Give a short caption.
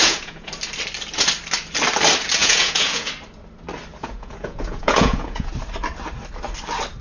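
A cardboard hanger box of Mosaic basketball trading cards being torn open, with its plastic-wrapped cards rustling and crinkling.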